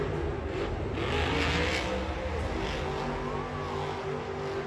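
Monster truck's supercharged V8 engine revving as the truck drives and turns on the dirt, its pitch rising and falling.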